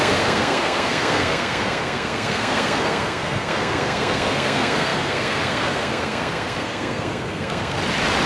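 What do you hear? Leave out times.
Small waves breaking and washing up onto a sandy beach in a steady wash, swelling a couple of times as sets come in.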